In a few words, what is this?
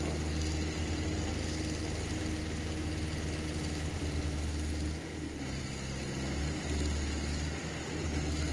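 crane engine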